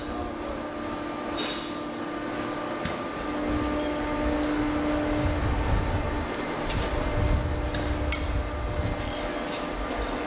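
Steady mechanical running noise with a low rumble and a hum, broken by several sharp metal knocks, as the John Deere 7200R's adjustable rear axle is walked out through the wheel hub.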